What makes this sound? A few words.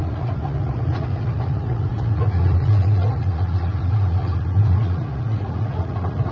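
excavator engine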